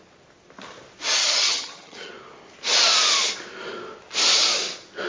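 Three loud nasal breaths, sniffs or snorts of about half a second each, about a second and a half apart.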